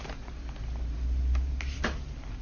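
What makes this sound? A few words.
room tone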